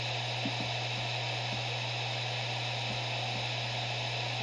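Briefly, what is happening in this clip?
Maxtor MaXLine Plus II 7200 RPM hard drive spinning: a steady hum under an even whirring hiss.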